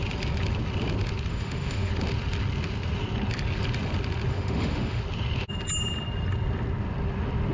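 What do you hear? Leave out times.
Bicycle tyres rolling over a crushed limestone trail, a steady low rumble.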